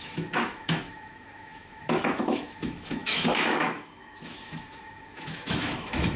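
A husky puppy moving about its wire playpen and nosing and batting a small treat cube across the tarp floor: a run of short knocks, scrapes and clatters, the loudest about three seconds in.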